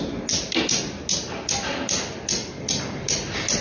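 Steel balls of a Newton's cradle clicking against each other, two raised balls striking the row of three: a steady run of sharp clicks, about two to three a second.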